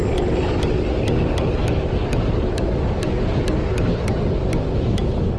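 Wind rushing over the microphone while riding, with a faint, regular tick about twice a second.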